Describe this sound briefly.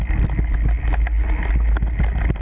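Mountain bike riding fast over a rough forest trail, heard from a camera carried on the ride: a loud, continuous rumble of wind on the microphone mixed with constant rattling and knocking from the bumpy ground.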